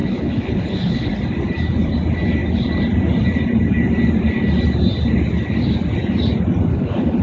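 Tokaido Shinkansen train running at speed, heard from inside the passenger cabin as a steady, loud low rumble, with a faint thin high tone over it through the middle.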